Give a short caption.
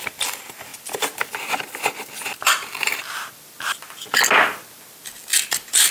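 Hand work on the small steel parts of an old razor blade sharpener: irregular metallic clicks, scrapes and rubbing.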